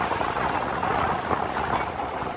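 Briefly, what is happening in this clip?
A 4x4 driving along beach sand, heard from on board: a steady rush of engine, tyre and wind noise.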